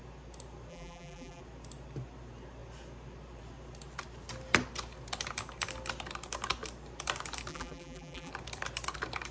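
Quick, irregular light clicking and tapping, like keys or small hard objects being pressed or set down, that starts about four seconds in with one sharper knock just after; before that there are only a few single taps. A steady low hum runs underneath.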